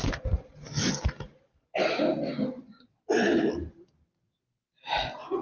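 Microphone stand being handled close to the mic, giving sharp knocks and clicks in the first second and a half. Then a woman coughs and clears her throat three times into the close microphone.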